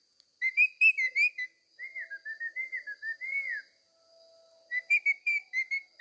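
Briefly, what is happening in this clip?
Indian ringneck parakeet giving soft warbling chatter and short whistled notes in phrases while its head is scratched.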